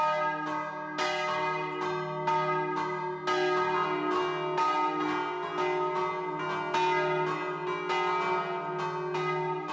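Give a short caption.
A three-bell peal in E-flat, bronze bells cast by De Poli in 1947, swinging and ringing at close range inside the belfry. The strikes come close together and overlap in a dense, continuous peal.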